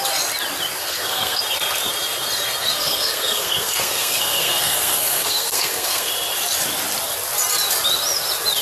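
Small birds chirping repeatedly against faint outdoor background noise, with a few light clicks of a metal spoon against clay bowls.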